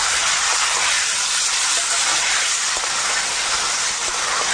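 Onion, garlic, ginger and tomato paste sizzling in hot oil with fried potatoes in a kadai: a steady hiss, with a brief knock of the metal spatula right at the start.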